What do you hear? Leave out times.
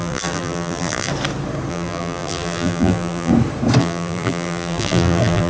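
Car running, heard from inside the cabin.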